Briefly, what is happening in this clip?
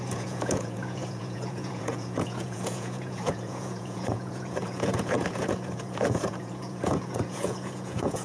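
Irregular taps, knocks and scratches of a cat's paws batting at a paper-covered cardboard box.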